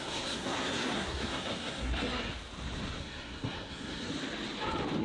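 Rushing wind on the microphone and a snowboard scraping over packed snow as a rider goes down the slope, a steady noise with a low rumble beneath it.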